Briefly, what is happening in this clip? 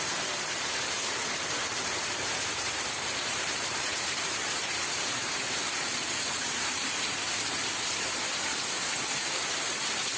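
Heavy rain pouring down on a street, a steady, even rush of falling water with no letup.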